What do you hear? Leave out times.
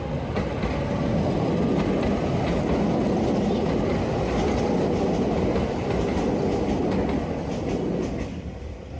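Shintetsu electric commuter train passing close by.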